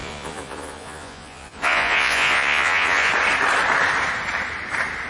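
Applause, starting abruptly about two seconds in and slowly fading.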